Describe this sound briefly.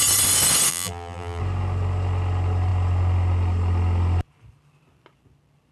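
A bench grinder's stone wheel grinds the edge of a thin metal disc, a harsh grinding noise broken by short gaps as the disc is lifted and turned, over the grinder motor's steady hum.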